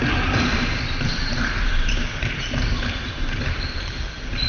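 Indoor futsal game in a large, echoing sports hall: the ball being kicked and bouncing on the wooden court in scattered knocks, with players' voices and brief high squeaks mixed in.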